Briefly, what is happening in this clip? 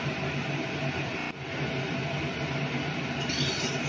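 Steady rushing hum of a running kitchen stove setup.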